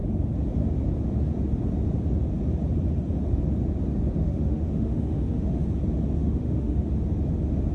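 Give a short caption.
Steady low rumble of an Airbus A320's jet engines and rushing airflow, heard inside the passenger cabin as the airliner climbs after takeoff.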